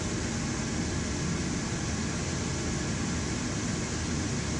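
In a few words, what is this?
burner blower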